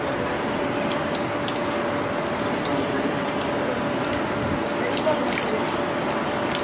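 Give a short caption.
Masala-coated prawns deep-frying in hot oil: a steady sizzle full of scattered sharp pops and crackles as more prawns are dropped in. A faint steady hum runs underneath.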